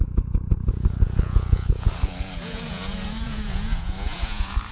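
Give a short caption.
Motocross dirt bike engine running.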